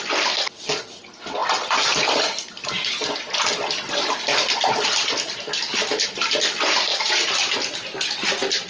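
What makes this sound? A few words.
water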